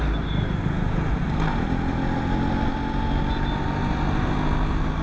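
Yamaha RX135's two-stroke single-cylinder engine running at a steady cruise under a continuous rush of road and wind noise, heard from on the bike. A bus is running close alongside at the start.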